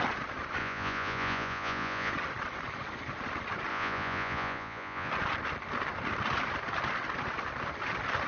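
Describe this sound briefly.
Steady running noise of a moving express passenger train: wheels on the rails and rushing air.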